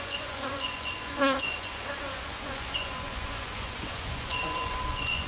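Outdoor ambience of chirping insects: many short, high-pitched chirps repeating irregularly, with a faint thin steady tone underneath at times.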